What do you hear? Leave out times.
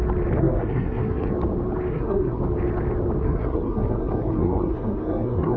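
Steady motor hum with low rumbling wind and road noise from a vehicle moving along at running pace.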